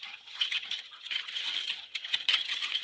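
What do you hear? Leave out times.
Black corrugated plastic drain pipe being bitten and dragged by a dog, crackling and scraping over straw-covered dirt in a busy, irregular run of clicks and rustles.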